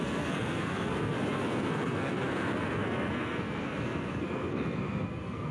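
Shorebreak surf breaking and washing up the beach, a steady hiss of whitewater that eases off near the end, with wind rumbling on the microphone.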